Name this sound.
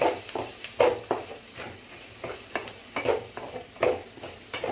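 stirring pan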